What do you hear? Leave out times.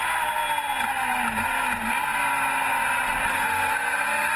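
Racing car engine heard from the open cockpit at speed.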